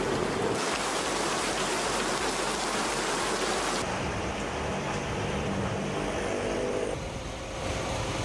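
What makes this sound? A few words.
rain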